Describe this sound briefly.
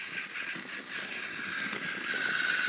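Battery-powered Trackmaster toy engine's small electric motor and plastic gears whirring steadily, with light clicks.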